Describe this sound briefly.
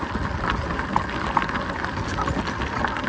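Bicycle tyres rolling over a loose gravel path, a steady crunching crackle of stones under the wheels.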